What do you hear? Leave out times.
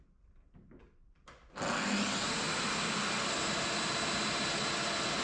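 A few light knocks as the tool is handled on the bench.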